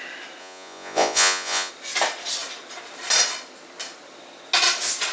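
Arrow shafts being handled on a wooden table, clicking and clacking against each other and the tabletop: a series of sharp light knocks, the loudest about three seconds in, with a quick run of clicks near the end.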